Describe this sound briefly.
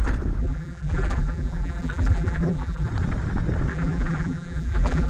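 Mountain bike ridden fast down a dirt and gravel trail: tyres rolling over stones and roots, with the bike clattering at every bump. Wind buffets the microphone throughout.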